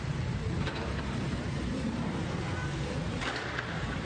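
Car engines running at low speed as cars pull away one after another on wet tarmac, a steady low rumble with faint background chatter.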